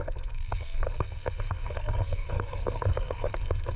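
Big-game fishing reel's drag clicker ticking rapidly as a hooked marlin pulls line off against the drag, about five or six ticks a second, over a low steady rumble.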